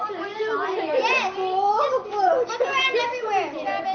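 Children's high, excited voices calling out continuously, several at once.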